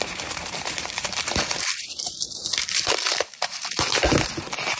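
Bubble wrap crinkling and crackling in the hands as it is pulled open and unwrapped, with irregular sharp crackles throughout.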